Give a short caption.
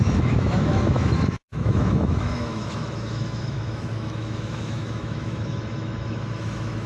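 Car driving on a road.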